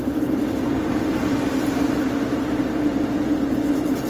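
Extraction fan running with a steady hum, while liquid is poured from a bottle into a foil tray of caustic soda stripping solution, splashing faintly at the start and near the end.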